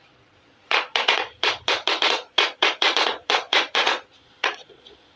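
Hard plastic toy cookware clacking: a quick run of about fifteen sharp taps, some four or five a second, then one more a moment later.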